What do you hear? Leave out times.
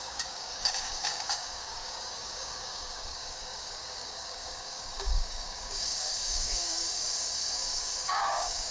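Garfish balls and roux sizzling in a cast-iron pot.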